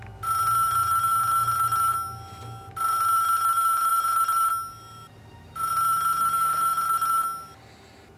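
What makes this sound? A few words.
telephone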